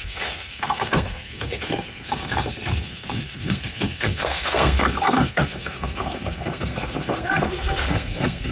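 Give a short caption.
A screwdriver working the screws and clips of a car's plastic front-panel cover, making scattered clicks, taps and scrapes of tool on plastic.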